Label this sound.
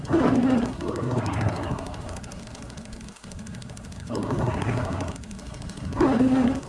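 tiger roar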